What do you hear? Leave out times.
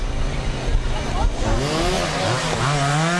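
Petrol chainsaw cutting up fallen tree trunks. Its engine revs up and drops back again and again, the pitch climbing and falling with each cut, with steadier idling stretches between.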